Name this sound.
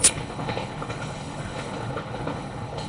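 click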